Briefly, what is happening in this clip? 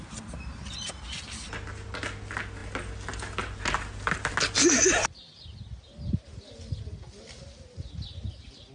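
Paper rustling and crinkling in quick, irregular crackles as a cat paws and shifts on a loose pile of paper sheets and envelopes.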